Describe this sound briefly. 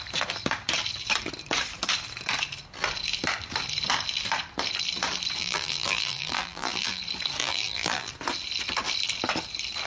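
Hockey stick blade fitted with a wraparound blade cover tapping and pushing a Green Biscuit off-ice puck across a concrete driveway during stick-handling.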